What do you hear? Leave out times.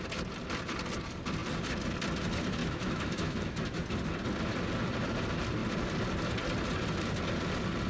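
Automatic car wash brushes and water spray beating on the car's body and rear window, heard from inside the cabin as a loud, continuous wash noise.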